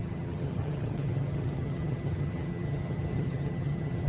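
Steady low machinery hum of rooftop refrigeration and air-conditioning units running, with a faint steady high-pitched beep from the multimeter's continuity tester held on the compressor windings.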